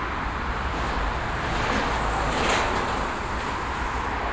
essen, berne street, traffic
At the Berne street on a small green island - Traffic passing by from both directions.
Projekt - Klangpromenade Essen - topographic field recordings and social ambiences
Essen, Germany, 8 June 2011, ~22:00